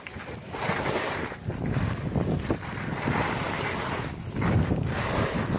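Skis hissing and scraping over packed, groomed snow during a downhill run, swelling and fading in waves about every second, with wind rushing over the microphone.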